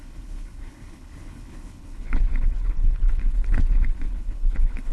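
Wind buffeting the microphone on a boat, a low rumble that gets much louder about two seconds in, with scattered clicks and knocks.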